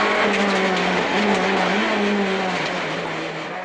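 Renault Clio Williams rally car's 2.0-litre four-cylinder engine heard from inside the cabin, running steadily at speed with a few brief dips in pitch. It fades out over the last second or so.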